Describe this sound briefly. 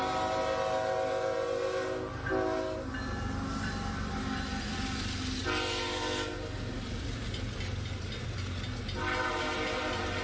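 Diesel freight locomotive's air horn sounding a series of long and short blasts for a grade crossing over the low rumble of the approaching train.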